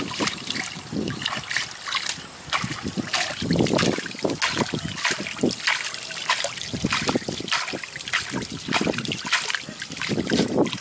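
Shallow muddy water being splashed and sloshed by hand and with a steel plate, in repeated irregular splashes.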